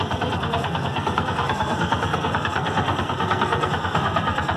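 Auto-rickshaw's single-cylinder engine idling close by: a fast, even putter that never breaks.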